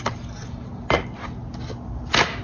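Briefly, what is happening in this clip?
Work Tuff Gear Nomad fixed-blade field knife chopping a small branch on a wooden stump.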